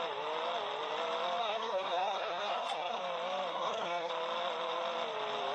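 5-inch FPV racing quadcopter's brushless motors (Hypetrain Botgrinders) whining, the pitch wavering up and down as the throttle changes. A single sharp click comes about three seconds in.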